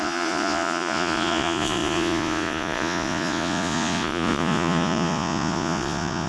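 Road traffic passing close by: a motorcycle goes past, then a heavy loaded goods truck comes in about halfway through, its engine loud and its note dropping as it goes by.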